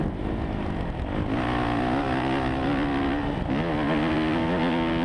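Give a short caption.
Motocross dirt bike engine heard on board, revving hard and falling off over and over as the rider accelerates, shifts and slows around a dirt track, its pitch rising and dropping throughout.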